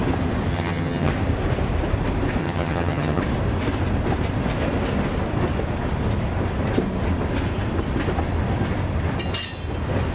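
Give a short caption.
Freight train of covered hopper cars rolling past at steady speed, its wheels clattering over the rail.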